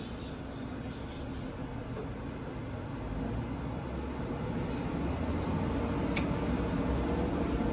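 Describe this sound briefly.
Diesel railcar pulling away from a station, heard from inside the car: the engine and wheel rumble grow louder and the engine note creeps upward as the train gathers speed.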